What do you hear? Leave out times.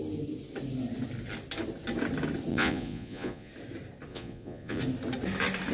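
Bundled Ethernet network cables rubbing and scraping against a metal patch panel as they are handled and routed into it by hand. Scattered small clicks run through it.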